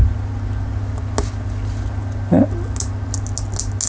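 A few small sharp clicks and ticks from fingers handling the thin circuit board and plastic shell of a torn-open SD card, with a soft low bump near the start and a steady low hum under it all.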